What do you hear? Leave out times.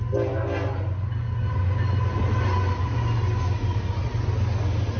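BNSF freight train led by GE Dash 9 diesel locomotives approaching and passing: a steady low engine rumble grows louder as it nears.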